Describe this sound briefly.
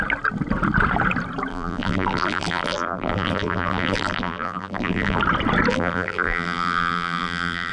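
Scuba regulator breathing heard underwater.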